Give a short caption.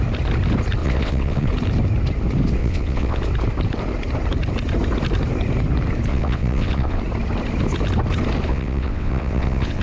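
Wind buffeting the microphone over the rumble of a mountain bike riding a bumpy dirt trail. Frequent small clicks and knocks come from the bike over the bumps.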